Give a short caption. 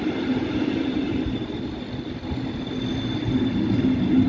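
Electric locomotive hauling a regional train of double-deck coaches past at close range.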